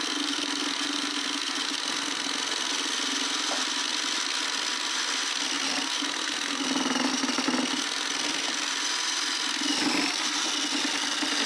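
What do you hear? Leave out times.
Cordless drill-driver running steadily under load, grating the kernels off a corn cob.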